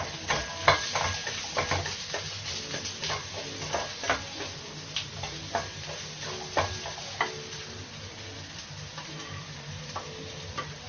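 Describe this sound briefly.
Spatula stirring and scraping food frying in oil in a nonstick wok, with many sharp taps of the spatula against the pan over a steady sizzle.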